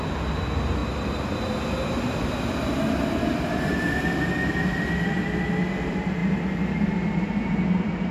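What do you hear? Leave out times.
Alstom Citadis tram running through an underground tram station.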